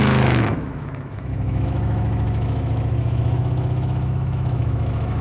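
1967 Chevy C10's engine and Black Widow exhaust accelerating past with a rising note, dropping away about half a second in. It then runs steadily at a lower pitch as the truck cruises.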